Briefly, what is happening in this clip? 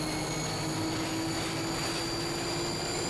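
Alexander Dennis Enviro200 bus heard from inside the saloon, pulling away with a loud, high turbo whine.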